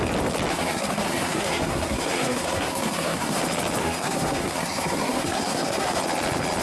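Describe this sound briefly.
Light helicopter approaching and hovering low close by: steady rotor and engine noise with a low hum.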